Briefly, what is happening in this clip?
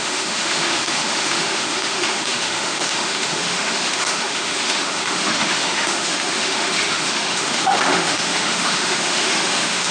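Tempura-battered pieces deep-frying in a fryer of hot oil: a steady crackling sizzle.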